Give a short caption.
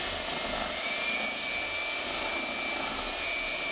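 Two electric hand mixers beating cheesecake batter, a steady motor whine.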